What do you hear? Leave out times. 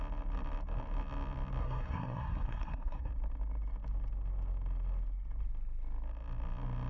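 Quad bike engine running under way over a gravel track, its note rising and falling with the throttle.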